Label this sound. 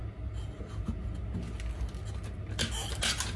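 plastic wrap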